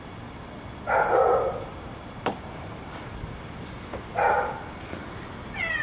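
Animal calls: two short bark-like calls about three seconds apart, a sharp click between them, and a brief pitched call near the end.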